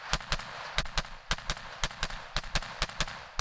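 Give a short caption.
Rapid semi-automatic fire from a .308 PSA AR-10 with a tanker-style muzzle brake.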